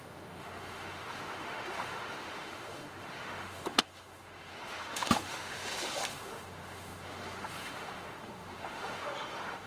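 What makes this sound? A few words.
water lapping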